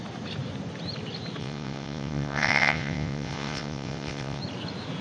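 A frog gives one short croak about two and a half seconds in, a quick run of rapid pulses, the loudest sound in an otherwise faint pond-side background.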